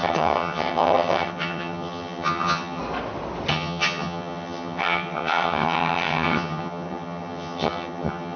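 Dishes being put away: knocks and clinks of bowls and cups set on a countertop and cabinet shelves, with a kitchen cabinet door opening and closing, and a longer clatter about six seconds in.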